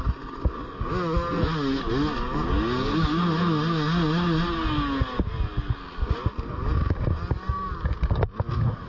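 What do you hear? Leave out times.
Dirt bike engine revving up and down over and over as it is ridden hard, with frequent knocks and clatter from the ride over rough ground.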